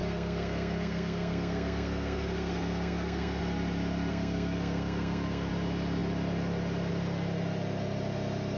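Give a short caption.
Wood-Mizer portable band sawmill running steadily under load as its band blade cuts through two cedar cants, making boards.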